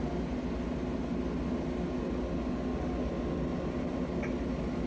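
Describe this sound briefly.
Steady mechanical hum with a hiss beneath it, like a fan running.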